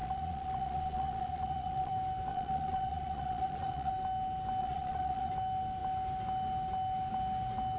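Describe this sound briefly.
Railway level-crossing alarm sounding one steady tone without a break, over the low rumble of a container freight train's wagons rolling past.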